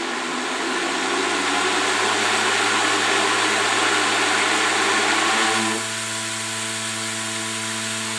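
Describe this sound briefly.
Ventry 1.5 hp electric positive-pressure fan spinning up to full speed with a solid shroud wrapped around its propeller: a loud, rushing noise as the shrouded propeller is starved of air.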